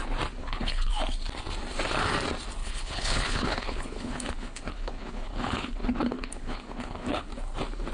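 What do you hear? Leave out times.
Freezer frost being bitten and chewed close to a clip-on microphone: a continuous run of crisp, irregular crunching and crackling.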